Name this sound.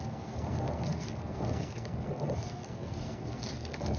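plastic wrapper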